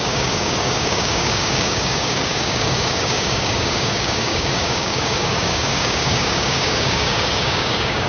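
Low, wide creek waterfall: white water rushing steadily over stepped rock ledges, a constant even hiss and rumble.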